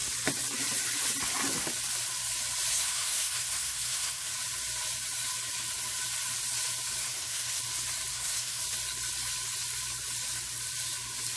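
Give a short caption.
Oil sizzling in a frying pan as kofta fingers fry, a steady hiss.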